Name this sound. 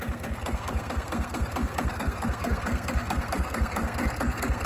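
tractor engine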